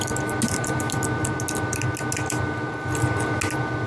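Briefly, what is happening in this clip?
Typing on a computer keyboard: irregular bursts of sharp keystroke clicks with short pauses between words.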